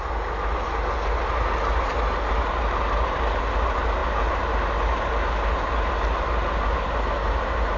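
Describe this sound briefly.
Diesel locomotives, a GE B40-8W and a small maintenance switcher, running steadily with a constant low rumble as they push flatcars slowly along.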